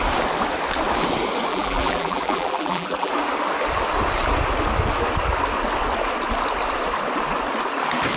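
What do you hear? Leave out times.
Steady rush of a small river running over a shallow gravel bed, with wind buffeting the microphone now and then.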